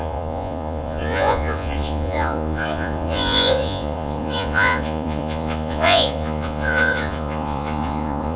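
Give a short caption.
High-pitched children's voices in short unintelligible snatches over the steady drone of a car's engine and tyres at highway speed, heard from inside the cabin.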